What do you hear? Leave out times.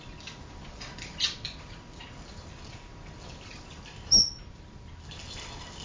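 A budgie pecking and pushing a plastic lattice ball across a wooden floor: scattered light clicks and rattles, with several sharp knocks.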